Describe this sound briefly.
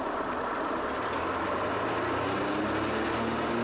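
Ride-on lawn mower engine running.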